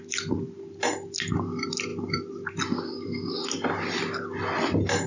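A man chewing a mouthful of crunch-coated vegan fillet burger: faint, irregular soft crunches and mouth clicks, picked up by a clip-on microphone on his chest.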